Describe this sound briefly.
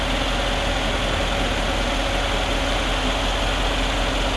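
Brabus-tuned Mercedes-AMG G63's 5.5-litre twin-turbo V8 idling steadily.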